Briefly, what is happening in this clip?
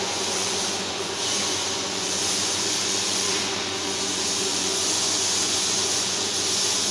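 Steady industrial machinery noise in a welding hall.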